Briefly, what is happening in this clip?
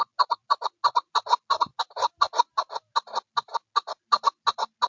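Female chukar partridge calling.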